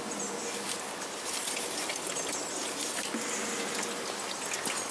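Small handling noises in an engine bay: light ticks and scratches as a wiring harness and coolant hoses are moved by hand, over a steady background hiss.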